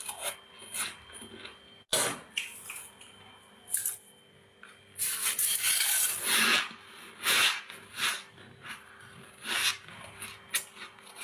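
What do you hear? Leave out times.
A metal utensil scraping thick frost off a freezer's walls in long rasping strokes, with many short crisp crunches in between as the frost is chewed.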